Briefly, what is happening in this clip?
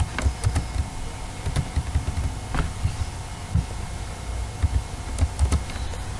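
Computer keyboard typing: scattered, irregular keystrokes.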